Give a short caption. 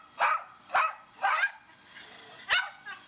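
Two rat terriers barking at a squirrel up a tree: strings of short, sharp barks in quick succession.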